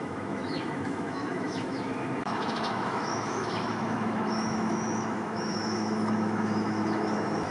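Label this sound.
songbird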